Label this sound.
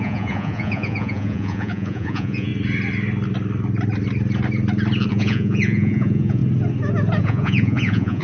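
parakeets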